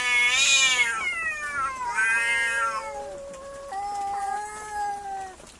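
Domestic cats in a standoff, yowling at each other in three long drawn-out wails. The first rises and falls in pitch, and the last is lower and steadier.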